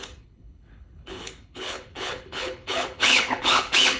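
Ryobi cordless drill boring a pilot hole into a wooden board. The drill runs in short pulses, about three a second, starting about a second in and growing louder toward the end as the bit cuts deeper.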